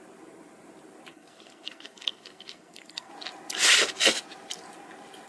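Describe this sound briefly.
Knife and fork cutting through cheese-topped pizza toast on a ceramic plate: scattered light clicks of cutlery against the plate and crunches of the toasted bread crust.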